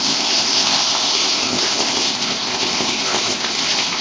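InSinkErator food waste grinder running under an uncovered sink drain, grinding food scraps with water: a steady, loud rushing whir.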